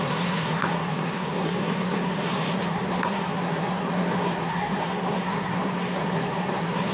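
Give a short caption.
A steady mechanical hum, like an engine or machine running without change, with a few brief sharp clicks scattered through it.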